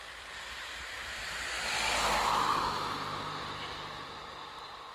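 A car passing on the street, its tyre and engine noise swelling to a peak about two and a half seconds in and fading away. Underneath, the low steady run of a fire engine's diesel engine as it creeps out of the bay.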